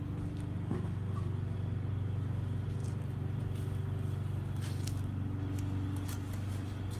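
A machine running with a steady low hum, with a few faint clicks over it.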